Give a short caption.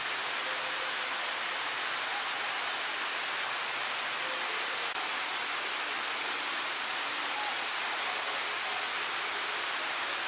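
A steady, even hiss with no separate events, like rushing water or wind.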